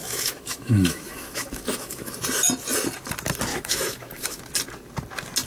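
Metal spoon clinking and scraping against a glass bowl of fried rice, a scattered run of short clicks.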